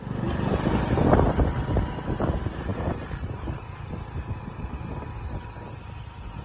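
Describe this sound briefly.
Hero Splendor single-cylinder four-stroke motorcycle running at a steady cruise, heard from the rider's seat with wind rushing over the microphone.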